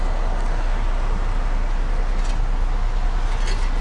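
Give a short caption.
City bus engine running close by: a loud, steady low rumble.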